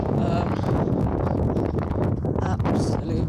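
Wind buffeting the microphone, a loud steady rumble, with road traffic passing close by.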